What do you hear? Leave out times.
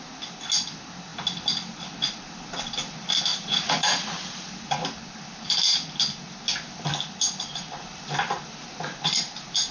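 Metal and plastic parts of a camera cage clicking and knocking irregularly as they are handled and fitted together.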